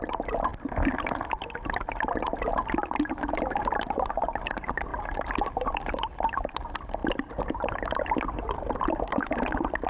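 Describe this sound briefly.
Shallow stream water gurgling and splashing over pebbles: a steady, dense run of small splashes and bubbling.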